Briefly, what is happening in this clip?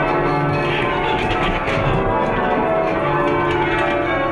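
Full-circle church tower bells rung by a band of ringers pulling ropes: the bells strike one after another in a steady, continuous sequence, each one's ring overlapping the next.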